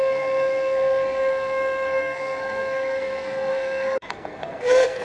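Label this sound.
steam whistle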